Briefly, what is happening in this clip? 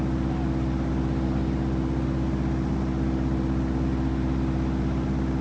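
Small plane's piston engine and propeller droning steadily, heard from inside the cabin.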